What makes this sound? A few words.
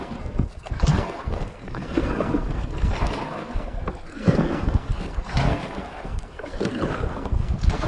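kayak paddle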